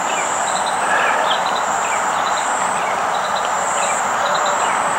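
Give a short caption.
Outdoor ambience of insects: a steady high buzzing trill that swells and fades, with rows of short rapid ticks and scattered faint chirps over a soft background hiss.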